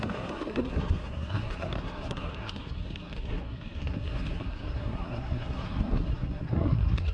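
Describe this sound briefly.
Polygon Siskiu D5 full-suspension mountain bike descending a dirt trail, heard from an on-board action camera: continuous wind buffeting on the microphone, with tyres on dirt and rock and the bike rattling over bumps.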